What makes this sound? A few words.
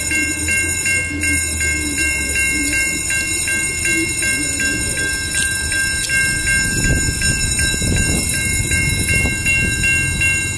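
crossing bell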